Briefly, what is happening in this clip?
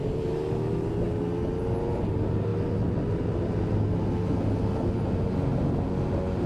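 Motor vehicle engine running with road noise.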